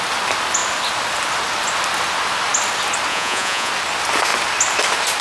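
Outdoor ambience: a steady hiss with a small bird chirping briefly every second or two, and a few footsteps on wet leaves and gravel, louder near the end.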